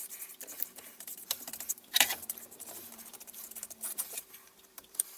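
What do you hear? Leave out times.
Scattered light clicks and knocks of handling as an ash wooden bar clamp is brushed with boiled linseed oil, a few knocks louder than the rest, over a faint steady hum.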